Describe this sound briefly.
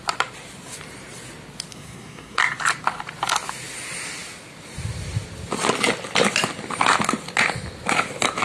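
Small plastic toys being handled: scattered clicks and knocks.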